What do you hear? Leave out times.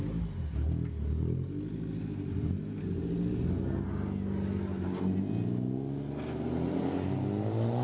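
Mazda3 hatchback's engine running as the car pulls away.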